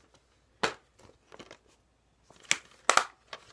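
Plastic DVD cases being handled close to the microphone: a few sharp rustling clacks, the loudest about a second in and a pair near the three-second mark.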